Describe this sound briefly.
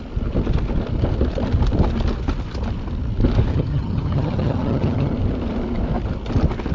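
Mountain bike riding down a rocky dirt trail: the tyres run over dirt and rock, and the bike rattles and knocks over the bumps.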